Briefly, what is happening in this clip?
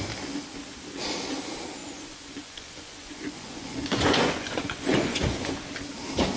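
A short breathy rush close to the microphone.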